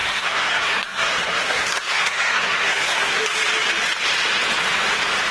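Ice hockey play in a small indoor rink: a steady hiss of skates on the ice and rink noise, with a few sharp stick or puck clicks, the loudest near the end.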